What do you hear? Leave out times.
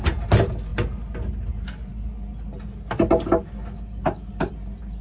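Scattered knocks and clanks of a stainless two-burner electric cooktop being lifted out of its counter cutout, over a low steady hum.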